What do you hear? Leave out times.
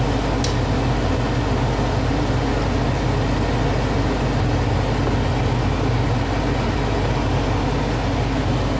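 Egg rolls shallow-frying in oil in a nonstick pan: a steady sizzle over a low, even hum.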